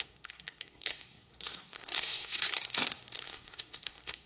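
Foil wrapper of a trading-card pack being torn open and crinkled: a run of sharp crackles, with a denser stretch of tearing about two seconds in.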